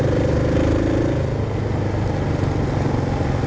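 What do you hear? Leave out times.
Kawasaki KLR650 single-cylinder four-stroke engine running under way on a dirt road, its note shifting down and back up a few times as the throttle changes.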